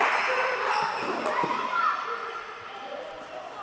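Many boys shouting and calling out in a large echoing indoor court, with a few sharp thuds of a ball about a second in. The voices are loudest at first and ease off after about two seconds.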